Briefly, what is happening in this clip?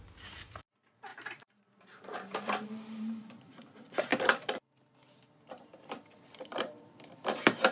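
Hard plastic airtight food containers being handled on a pantry shelf: scattered taps, clicks and light rustles as the containers are moved and labels are pressed onto them.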